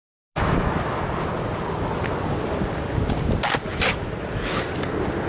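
Caster board's polyurethane wheels rolling on a concrete path, heard as a steady rumble mixed with wind on the microphone, starting abruptly under half a second in. About three and a half seconds in come two sharp clacks less than half a second apart, the board hitting the pavement during the shove-it.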